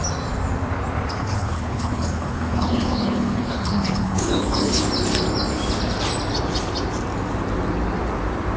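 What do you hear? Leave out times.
Small birds singing, with several short runs of quick, high, repeated trilling notes over a steady low outdoor background.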